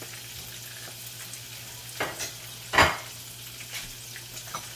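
Food frying in oil in a pan, a steady sizzle, with a couple of sharp clacks, the loudest about three seconds in.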